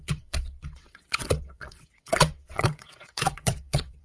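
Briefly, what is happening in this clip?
Clear red slime squeezed, pressed and stretched by hands, giving a dense, irregular run of wet, sticky clicks, pops and squelches, with a couple of brief pauses.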